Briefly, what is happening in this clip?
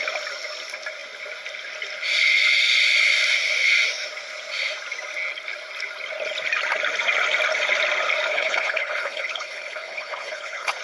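Scuba diver breathing through a regulator underwater.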